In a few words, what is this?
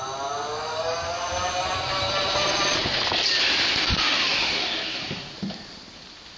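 electric scooter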